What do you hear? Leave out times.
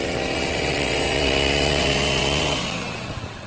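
Honda GX50 four-stroke engine of a brush cutter speeding up and running at high revs.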